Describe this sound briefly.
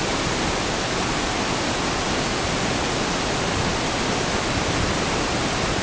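Låtefoss twin waterfall pouring onto rocks: a steady, loud rush of falling water, spread evenly from deep to high.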